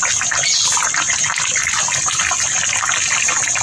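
Thick spice sauce with chicken heads and feet simmering in a wok, bubbling and popping in a dense irregular crackle over a steady high hiss.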